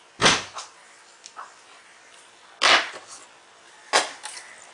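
Three sharp knocks, with a few lighter clicks between them: hard objects and the laptop's plastic case being handled on the workbench.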